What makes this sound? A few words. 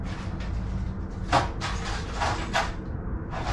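ratchet wrench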